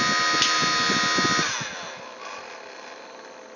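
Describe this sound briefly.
Tiny RC-helicopter motor spinning a 3D-printed plastic turbine impeller: a steady high whine with a fast rattle from the loose unit vibrating on its base.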